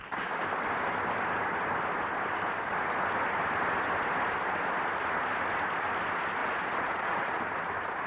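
Radio studio audience applauding steadily. The applause starts abruptly and tapers slightly near the end.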